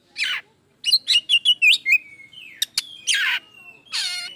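Oriental magpie-robin singing loudly: a harsh rasping note, then a quick run of about six clear whistled notes and a sliding whistle, followed by two more harsh, buzzy notes near the end. A single sharp click sounds near the middle.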